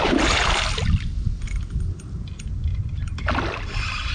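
Water splashing in two bursts, one in the first second and one about three and a half seconds in, as a hooked European chub thrashes at the surface, with light scattered ticking and a low wind rumble on the microphone.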